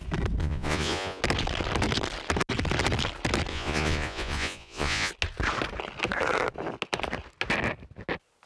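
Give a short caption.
Street hockey stick and puck on concrete.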